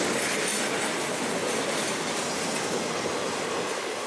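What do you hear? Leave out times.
Freight cars of a mixed freight train rolling past.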